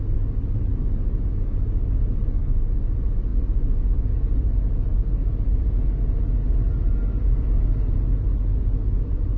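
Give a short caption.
Car cabin noise at highway speed: a steady low rumble of tyres on asphalt and the running engine.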